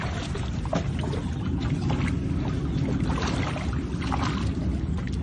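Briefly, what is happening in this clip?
Hippopotamus wading through shallow water, with sloshing and a few sharper splashes from its steps, over a steady low background rumble.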